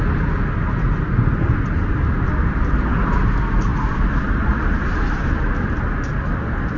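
Wind buffeting the microphone in a constant rumble, over a steady hiss of road traffic.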